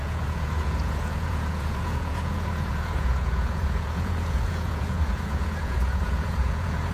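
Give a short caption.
A vehicle's engine running steadily with a deep rumble as it drives through floodwater, with water churning and splashing along its side.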